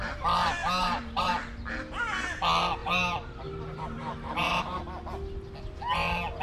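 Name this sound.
duck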